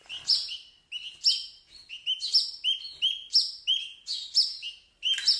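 Hungry fledgling bird's begging calls: a steady run of short, high chirps, about two a second, as it calls to be hand-fed.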